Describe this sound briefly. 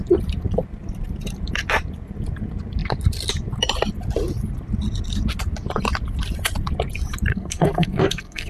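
A person chewing and biting braised marrow-bone meat close to the microphone: wet smacks and irregular sharp clicks, with scraping as a stick digs into the hollow of the bone.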